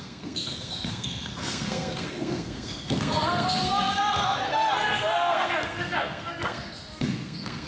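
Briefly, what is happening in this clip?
Basketball being dribbled on a hardwood gym floor, with indistinct voices of players and onlookers calling out, echoing in a large hall.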